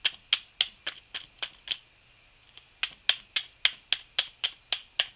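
A deck of tarot cards being shuffled by hand, the cards slapping together in quick sharp clicks about four a second, in two runs with a brief pause in the middle.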